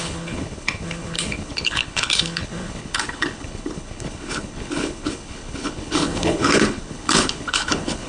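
Blue painter's tape being cut free with a small hand tool and peeled off a coated countertop edge: irregular scratching and crackling clicks, a little louder about six and a half seconds in.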